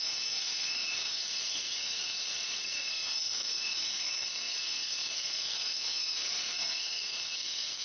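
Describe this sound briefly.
Belt grinder running with a steady whine and hiss, while a 52100 carbon steel knife blade is ground against the abrasive belt in repeated passes.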